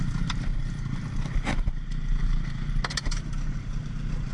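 Boat engine running steadily with a low rumble, with a few sharp clicks and knocks about one and a half seconds in and again around three seconds.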